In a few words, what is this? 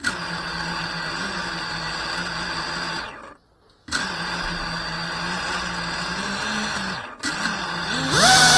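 drone motors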